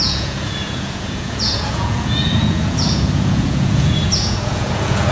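A bird calling over and over: a short, high chirp repeating about every one and a half seconds, over a steady low background rumble.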